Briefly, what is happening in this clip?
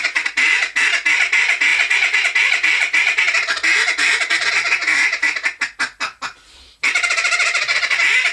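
Cadence duck call blown by mouth, imitating a duck.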